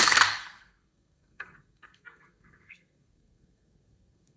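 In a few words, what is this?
balloon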